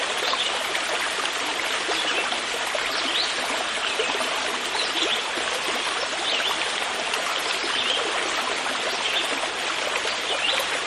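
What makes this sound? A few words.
stream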